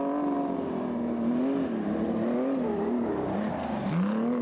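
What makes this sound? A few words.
race car engine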